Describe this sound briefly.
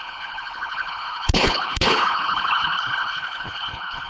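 Close gunfire from a police shootout.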